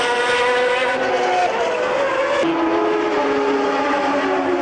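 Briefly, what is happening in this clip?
Several 1990 Formula One car engines running at high revs on the track, heard together as the cars pass.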